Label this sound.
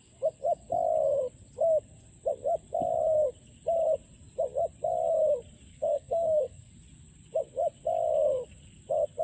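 dove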